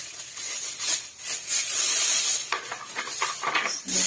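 Thin plastic bag crinkling and rustling in irregular bursts as dumplings are scooped into it by hand.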